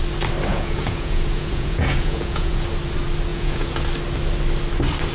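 Sketchbook pages being handled and turned: a few soft knocks and taps of paper, the clearest about one and a half seconds in and again about four and a half seconds in. A steady low hum sits underneath.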